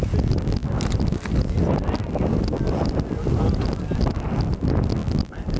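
Wind rumbling on the camera microphone, with irregular knocks and scuffs of footsteps and camera handling on rocky ground.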